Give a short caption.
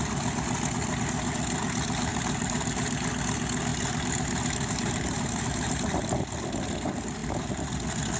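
Radial piston engines of vintage warplanes running steadily at idle.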